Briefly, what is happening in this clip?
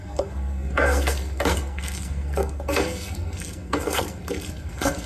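Spatula stirring and scraping thick capsicum masala in a nonstick pan.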